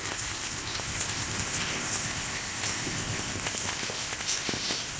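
Steady light rain falling and dripping on leaves and surfaces, with scattered single drops standing out now and then.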